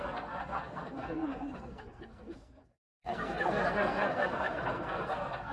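A laugh track: a dense crowd laughing, fading then cutting off about two and a half seconds in, then starting over and cutting off abruptly near the end.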